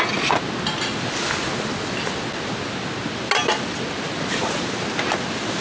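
Metal clinks of an aluminium rice container and cooking pot being handled: two sharp clinks near the start, two more about three seconds in, and a lighter one near the end, over a steady hiss.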